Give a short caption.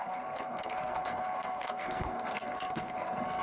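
Scattered light clicks and ticks of a hand nut driver and small bolts as a wiring harness is unbolted from the side of a motorcycle radiator.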